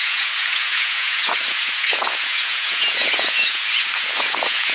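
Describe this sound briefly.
Many small birds chirping and calling over a steady faint outdoor hiss, with scattered soft knocks and wet thuds.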